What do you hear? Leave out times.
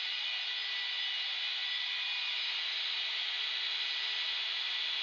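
Electric paddle mixer running steadily at a constant speed with a steady motor whine, stirring a bucket of self-levelling epoxy.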